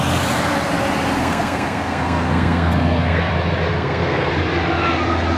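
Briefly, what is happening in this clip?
CC-130 Hercules four-engine turboprop climbing out after takeoff and passing low overhead.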